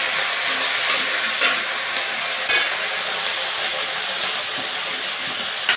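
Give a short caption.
Chopped vegetables dropped into hot oil in a metal kadai, sizzling loudly at once.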